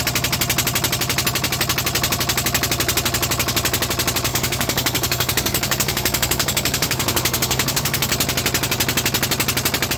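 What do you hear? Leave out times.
Small fishing boat's engine running steadily under way: a fast, even chugging over a strong low hum, unchanging in speed.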